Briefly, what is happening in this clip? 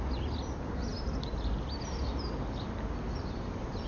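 Small birds chirping again and again in the background over a steady low rumble.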